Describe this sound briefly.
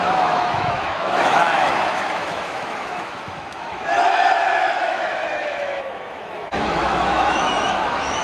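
Football crowd in a stadium stand: many fans shouting and chanting together.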